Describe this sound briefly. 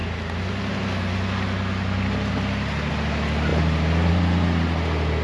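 Jeep Wrangler TJ engine revving up and easing off again and again under load, as on a steep off-road climb.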